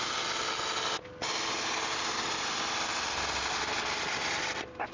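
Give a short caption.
MIG welder arc crackling as a steel plate is welded into a steel bench top, in runs broken by several short stops.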